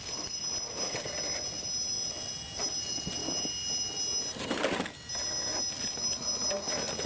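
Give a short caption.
Electric 1/6-scale RC monster truck crawling over a stone block.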